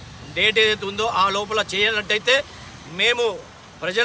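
A man speaking, in phrases with short pauses between them.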